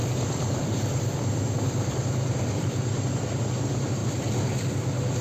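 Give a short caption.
Diesel locomotive engine running steadily under heavy load as a banker pushing a passenger train up a steep gradient, with a deep, even hum and a faint steady whine over it.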